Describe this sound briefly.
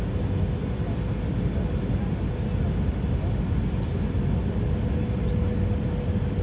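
Steady cabin noise of an Airbus A319 airliner on approach, heard from a window seat over the wing: engine hum and airflow rushing past the fuselage, with a faint steady tone running through it.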